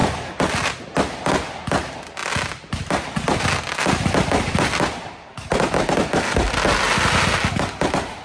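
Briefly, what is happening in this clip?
Consumer fireworks going off in rapid volleys: dense crackling and popping with bangs, broken by two short lulls.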